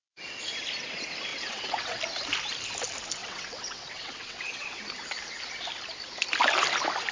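Water trickling and lapping around a canoe, with a louder splash about six and a half seconds in.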